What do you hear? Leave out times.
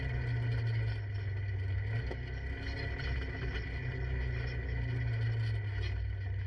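Polaris RZR 1000 side-by-side's engine pulling at low speed over rough rocky ground, its drone rising and falling with the throttle, with a steady high whine over it. Occasional knocks and rattles from the vehicle jolting over rocks.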